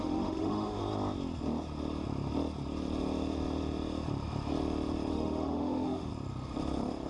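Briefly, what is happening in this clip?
Enduro dirt bike engine running under the rider, revving up and down.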